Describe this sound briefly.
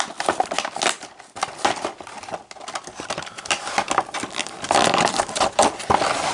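Clear plastic packaging of a Hot Wheels 5-pack crinkling and crackling as it is handled and pulled open by hand, with scattered clicks.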